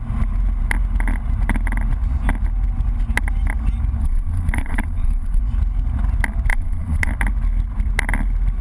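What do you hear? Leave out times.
BMW E30 rally car's engine running hard at speed, heard from inside the cabin over steady road and tyre noise, with occasional sharp knocks.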